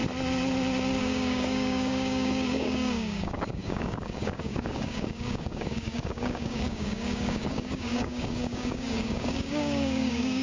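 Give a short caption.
A quadcopter's four brushless motors spinning 10x5-inch propellers, heard from a camera mounted on the frame: a steady, pitched buzz.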